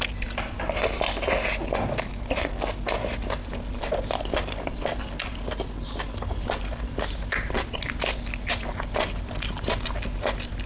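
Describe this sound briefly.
Close-miked eating: chewing and biting with many small wet, crunchy clicks as food eaten by hand is chewed.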